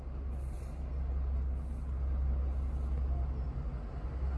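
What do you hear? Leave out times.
Heritage diesel locomotive engine running with a deep, steady drone, growing gradually louder.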